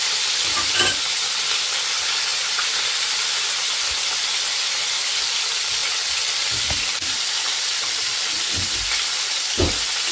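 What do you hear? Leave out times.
Thomson (horse mackerel) frying in a pan of hot oil: a steady sizzle with scattered small crackles and pops.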